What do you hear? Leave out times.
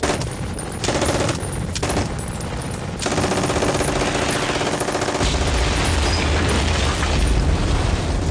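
War-film battle soundtrack.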